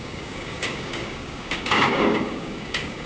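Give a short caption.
Ferry-dock background noise.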